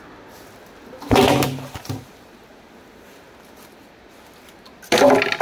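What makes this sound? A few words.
logs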